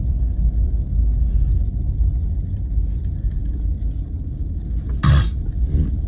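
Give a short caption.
Steady low rumble of a Chevrolet Silverado 1500 pickup driving slowly over a snow-covered road, heard from inside the cab.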